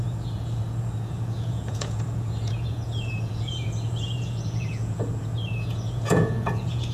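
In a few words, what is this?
brake caliper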